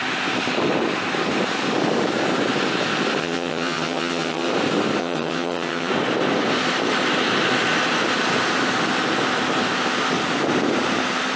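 John Deere 9360R four-wheel-drive tractor's diesel engine running steadily as it pulls a grain cart, mixed with wind buffeting the microphone in uneven gusts.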